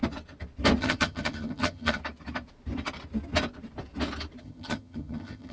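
Irregular clinks and scrapes of a 2 mm steel blank being levered and bent by hand in a slot cut in an old piece of angle iron.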